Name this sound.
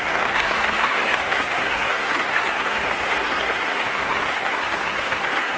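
applause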